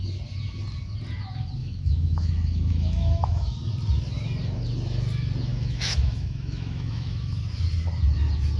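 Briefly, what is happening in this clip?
Bird calls in the background.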